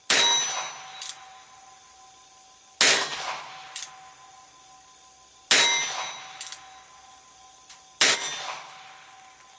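Four shots from a stainless Ruger Bearcat .22 LR single-action revolver, about two and a half to three seconds apart, each a sharp crack with a short ringing tail. A quieter click follows each shot as the hammer is thumbed back for the next.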